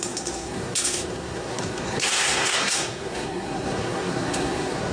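Hammer tapping on a metal gear-shifter assembly: a few light clicks, one sharp strike about a second in, then a quick run of harder strikes between two and three seconds in, over a faint steady hum.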